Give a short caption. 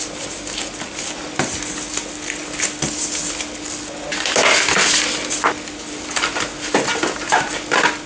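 Plastic-gloved hands rolling and shaping soft brioche dough on a kitchen worktop: soft rustling of the gloves with scattered light taps, over a steady low hum.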